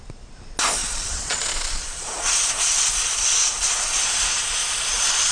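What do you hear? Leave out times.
Air hissing out of a nail puncture in a Hutchinson Fusion tubeless road bike tire as the nail is pulled, the tire losing pressure through the hole.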